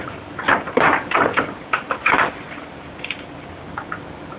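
A quick, irregular run of sharp clicks and taps, then a few scattered faint ticks.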